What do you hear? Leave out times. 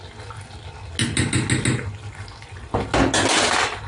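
Kitchen handling sounds.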